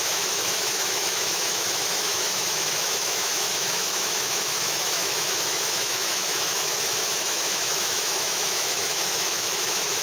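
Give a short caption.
Whitewater of Wild Sheep Rapid on the Snake River rushing loudly and steadily, close at hand.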